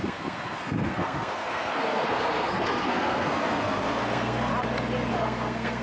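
Wind buffeting the microphone in the first second, then a motor vehicle's engine humming steadily through the second half, fading near the end.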